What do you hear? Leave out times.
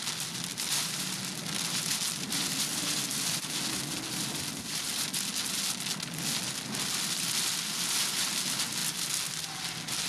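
Heavy wind-driven rain pelting a car's windshield and body, heard from inside the cabin, over the roar of 65 mph gusts buffeting the vehicle. The din is steady and unbroken, with frequent gusty surges.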